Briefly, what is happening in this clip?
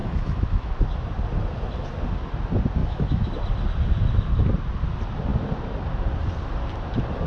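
Wind buffeting the microphone, a steady low rumble with constant flutter.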